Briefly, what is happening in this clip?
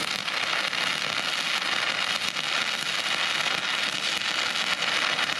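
Stick (manual metal arc) welding: a covered electrode's arc burning in one continuous run, a dense, steady crackle and hiss with no breaks.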